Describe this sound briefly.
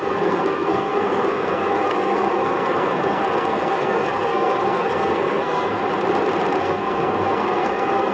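Steady road drone of a moving car heard from inside the cabin: tyre and engine noise picked up by the dashcam.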